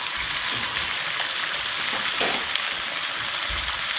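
Flanken-cut beef short ribs sizzling steadily as they fry in a nonstick frying pan, a continuous even hiss.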